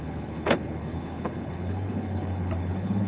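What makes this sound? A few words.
van engine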